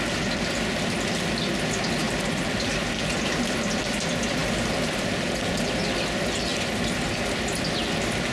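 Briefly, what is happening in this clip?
Steady, even water noise sprinkled with many small scattered ticks.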